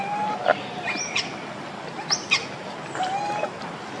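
Birds calling: a short whistled note that dips at its end, heard near the start and again about three seconds in, with quick, sharp rising chirps between.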